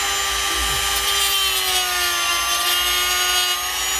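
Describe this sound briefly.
Ryu RDG 3.2 mini die grinder (rotary tool) running continuously, its bit grinding plastic to tidy up a melted soldering mark.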